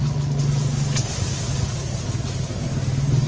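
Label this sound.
engine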